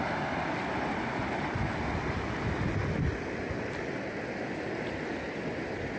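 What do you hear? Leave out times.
Muddy floodwater rushing steadily down a swollen stream. Low buffets of wind hit the microphone.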